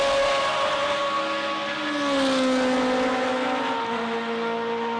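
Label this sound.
race car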